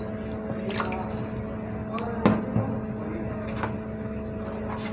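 Wet soaked tamarind pulp squished and rubbed by hand through a steel mesh sieve, dripping into the bowl below, with a few sharp clicks, the loudest about halfway through. A steady hum runs underneath.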